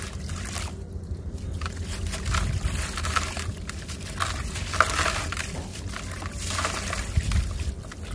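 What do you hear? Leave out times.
Hands crushing a gritty ball of dried sand and soil: crackling, crunchy crumbling, with grit and crumbs trickling and splashing into a bucket of muddy water.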